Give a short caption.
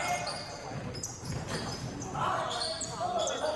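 A basketball being dribbled and bouncing on a hardwood gym floor amid players' calls and shouts, echoing in a large sports hall.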